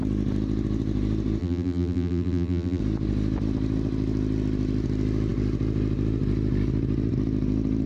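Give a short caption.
A few small clicks.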